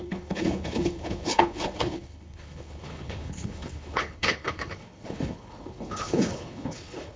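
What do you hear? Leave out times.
Pots, pans and kitchen utensils clinking and knocking irregularly, in two busy stretches with quieter gaps.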